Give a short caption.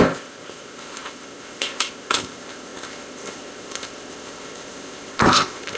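A plastic slime tub and its snap-on lid being handled.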